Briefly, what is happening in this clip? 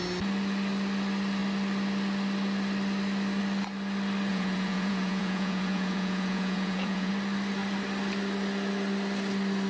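Electric juicer motor running with a steady hum.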